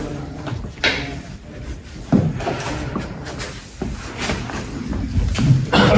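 Scattered knocks and handling clatter as a push broom is worked on a concrete floor and set aside. The sharpest knock comes about two and a half seconds in, and a louder cluster of knocks comes near the end.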